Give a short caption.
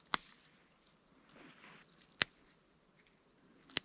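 Spruce tips being snapped off a branch by hand.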